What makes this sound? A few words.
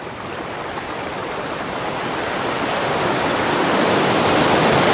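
ocean waves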